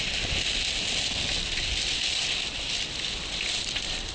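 Continuous rustling, with a few faint clicks.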